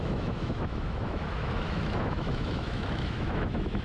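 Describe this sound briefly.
Motor scooter engine running steadily while riding in slow traffic, with wind and road noise over the microphone.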